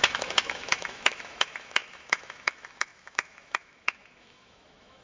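A table tennis ball bounced steadily on a bat or the table, about three sharp pinging taps a second, which stop about four seconds in.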